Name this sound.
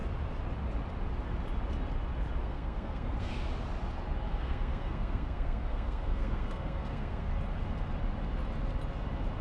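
road traffic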